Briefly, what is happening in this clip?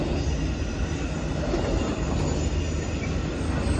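Amtrak Auto Train's bi-level autorack cars rolling by: a steady low rumble of steel wheels on rail.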